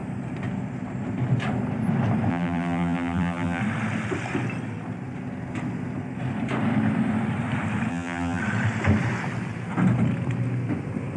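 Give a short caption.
Kobelco hydraulic excavator's diesel engine running, rising and falling under load as it digs crushed stone and swings it into a dump truck. Now and then there are sharp knocks of stone striking the bucket and the steel truck bed.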